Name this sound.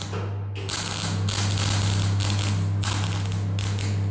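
welder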